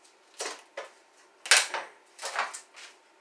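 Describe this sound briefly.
Hands taking apart a moped's rear bodywork. Scattered clicks, clinks and rattles of small metal parts and plastic panels are heard.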